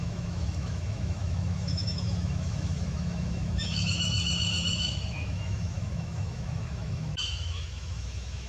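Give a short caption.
Short high-pitched animal calls over a steady low rumble.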